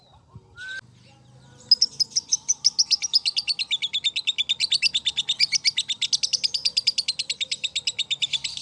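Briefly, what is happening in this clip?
Male lovebird giving its ngekek.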